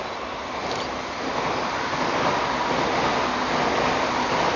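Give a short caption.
EF65 electric locomotive hauling container freight wagons, approaching on the rails.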